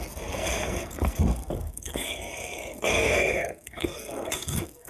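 A short, loud breath about three seconds in, then a few light clicks as a metal spoonful of cereal is taken into the mouth.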